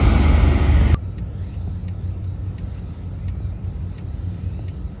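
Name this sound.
ferry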